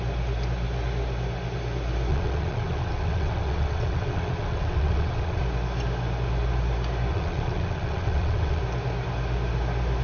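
Steady low hum, like a small fan or mains-powered bench equipment, with a few faint ticks from handling.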